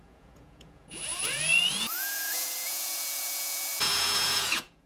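Milwaukee cordless drill motor spinning up with a rising whine about a second in, then running steadily with a scraping hiss from a utility knife blade scoring the spinning brass tube so that it will snap off. The drill stops shortly before the end.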